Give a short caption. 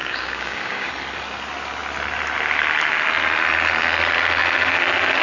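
Class 108 Derby Lightweight diesel multiple unit approaching.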